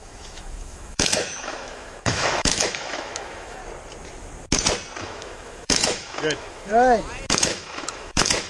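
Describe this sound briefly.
Close gunshots from the shooter's own guns.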